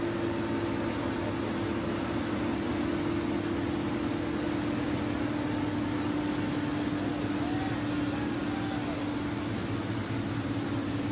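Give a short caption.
Diesel engines of heavy-haul tractor trucks running under load as they move a giant mining dump truck on a multi-axle trailer. It is a steady, loud drone whose note slowly sinks in pitch.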